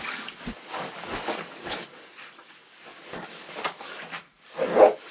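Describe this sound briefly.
A jacket rustling as it is pulled on and zipped up: a run of short rustles.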